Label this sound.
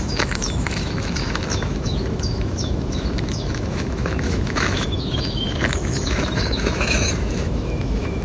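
footsteps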